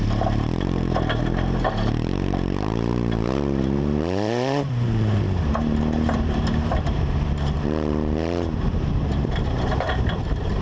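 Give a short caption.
Engine of a tube-frame off-road buggy running under load on a bumpy dirt trail. Its revs climb sharply and drop back several times. Short knocks and rattles from the chassis run through it.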